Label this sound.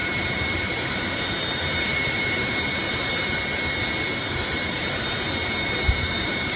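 jet engine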